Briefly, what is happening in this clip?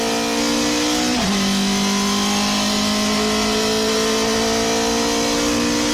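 Racing pickup truck's engine under hard acceleration, heard from inside the cab.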